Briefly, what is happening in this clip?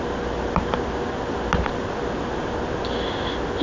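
Computer mouse clicking: about nine sharp single clicks at uneven intervals, as keys are pressed one at a time on an on-screen calculator.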